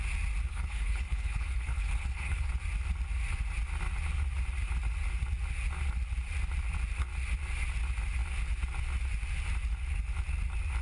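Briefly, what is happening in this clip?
Mango velomobile rolling along an asphalt road: a steady low rumble with a constant hiss above it.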